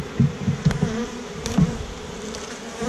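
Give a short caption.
Honeybee colony humming steadily in an open hive box, with scattered sharp knocks and scrapes as a metal hive tool pries at the wooden frames.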